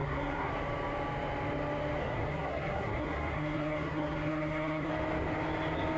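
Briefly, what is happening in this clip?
Seibu New 2000 series field-chopper electric train running, heard from inside the car: motor whine in several tones rising slowly in pitch as it gathers speed, over steady rolling noise, with a steady high whine alongside.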